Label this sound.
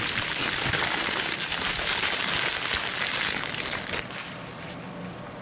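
bubble wrap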